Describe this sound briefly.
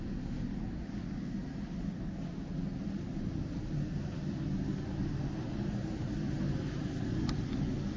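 Low, steady rumble of street traffic that slowly grows louder.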